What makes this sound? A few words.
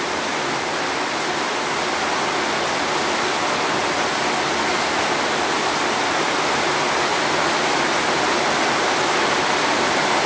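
rain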